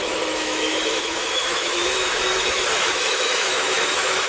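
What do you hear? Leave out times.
Electric hand mixer running with its beaters in a bowl of gypsum and water, mixing the plaster slurry.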